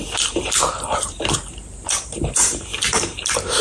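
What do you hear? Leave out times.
Close-miked eating sounds from a person chewing rice and fish curry: wet chewing and lip smacks with crunchy bites throughout, many short irregular clicks.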